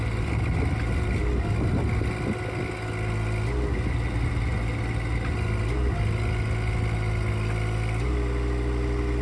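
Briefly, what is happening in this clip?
Kubota D722 three-cylinder diesel engine of a mini excavator running steadily, its note stepping up and down several times as the machine tracks and works its hydraulics.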